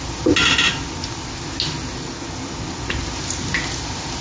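Cheese balls deep-frying in hot oil, a steady sizzle, with a wire-mesh skimmer clinking and scraping against the wok a few times as they are moved about, loudest about half a second in.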